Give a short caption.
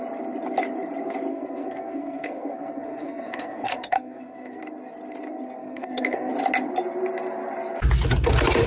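Light clicks and clinks of a metal spoon against a ceramic bowl over a faint steady hum.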